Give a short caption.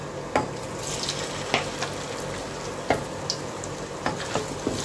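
Marinated chicken pieces frying in hot oil in a pot: a steady sizzle with frequent crackles and pops, stirred now and then with a wooden spatula.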